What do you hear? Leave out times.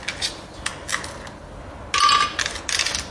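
Ice cubes being popped from a plastic ice cube tray and dropped into a glass blender jar.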